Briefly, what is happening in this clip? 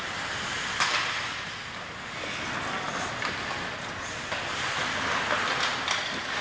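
Ice hockey play: skate blades scraping and carving the ice in a steady hiss, with several sharp clacks of sticks and puck.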